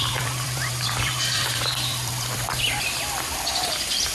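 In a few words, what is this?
birds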